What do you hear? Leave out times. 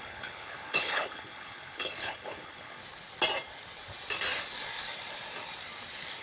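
A flat metal spatula scraping and stirring spinach greens in a metal karahi, about six short scrapes.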